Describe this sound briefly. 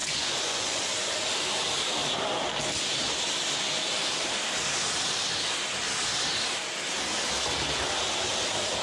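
Electrolux vacuum cleaner running steadily on a wooden floor, a high hissing rush with a faint steady hum under it, changing briefly a dozen or so times as the floor nozzle is pushed back and forth.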